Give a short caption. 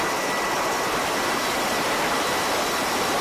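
Steady rushing noise of aircraft running on a ship's flight deck.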